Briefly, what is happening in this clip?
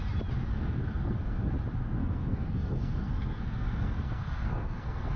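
Steady wind rush buffeting a camera microphone on a bicycle moving at race speed, with a heavy low rumble and road noise.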